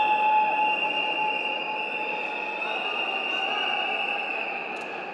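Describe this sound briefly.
Noise of a crowded sports hall with several long, steady high tones layered over it, starting at different moments and overlapping.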